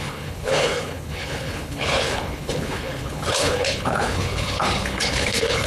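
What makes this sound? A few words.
breathing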